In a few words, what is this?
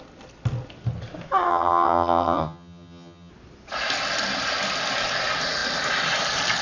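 faucet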